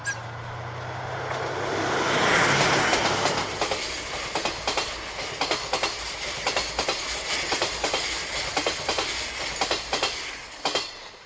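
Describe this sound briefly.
JR Freight DF200 diesel-electric locomotive hauling a container freight train past.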